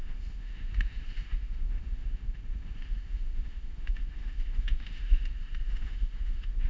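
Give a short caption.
Footsteps crunching on packed snow at a walking pace, with a continuous low rumble on the camera microphone.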